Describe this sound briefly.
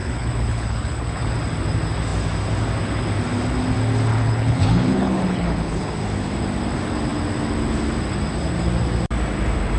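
Steady low mechanical rumble of bakery machinery, with indistinct voices mixed in and a few faint clicks.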